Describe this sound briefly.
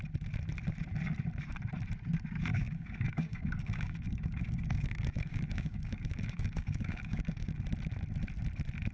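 Mountain bike riding down a loose rocky track: a constant low rumble with dense rattling and knocking as the tyres and frame go over the stones.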